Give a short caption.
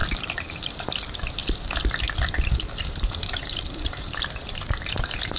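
Battered sea bass fillets frying in hot oil in a pan.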